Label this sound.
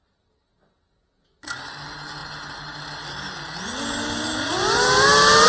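drone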